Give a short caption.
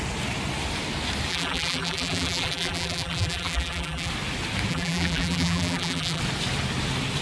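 Steady hiss of street traffic on a wet road.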